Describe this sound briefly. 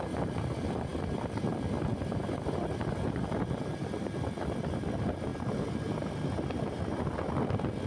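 Wind buffeting a phone microphone on a moving motorcycle, a steady loud rush with the motorcycle's engine and road noise mixed in.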